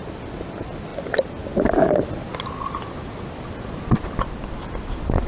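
Shallow sea water moving over pebbles, heard muffled through a submerged action camera's waterproof housing: a low wash broken by sudden gurgles and knocks, a cluster about one and a half seconds in and two more near the end.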